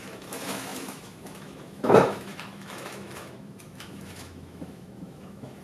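Clear plastic film rustling and crinkling as it is spread over balls of beignet dough on a baking tray to let them rest, with one louder rustle about two seconds in, fading toward the end.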